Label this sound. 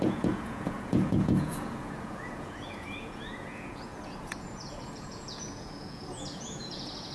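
birds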